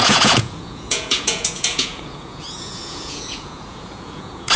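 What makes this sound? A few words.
airsoft gun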